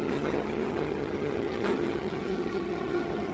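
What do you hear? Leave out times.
81-717.5P metro car running and braking into a station: the whine of its traction motors falls steadily in pitch.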